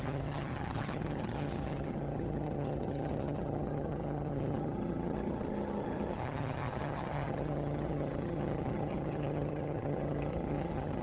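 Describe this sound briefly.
Go-kart engine running hard, heard from the driver's seat.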